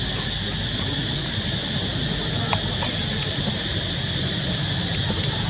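Steady outdoor background noise: a hiss with a low hum under it, faint distant voices, and a few small clicks around the middle.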